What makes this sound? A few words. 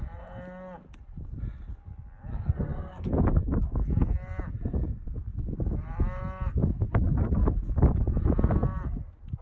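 cow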